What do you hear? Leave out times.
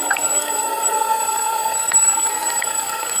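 Underwater sound picked up by a camera in a waterproof housing.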